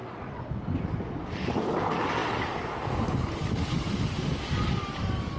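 Wind buffeting the microphone over a hissing rush of water spray, which starts suddenly about one and a half seconds in and fades near the end.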